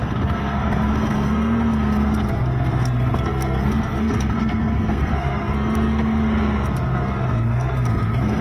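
Pickup truck engine running under load on a rough dirt track, its pitch rising and falling as the driver works the throttle, with quicker rises and dips near the end. Light rattles and knocks from the vehicle over the bumps.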